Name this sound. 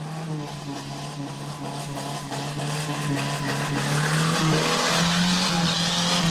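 car engine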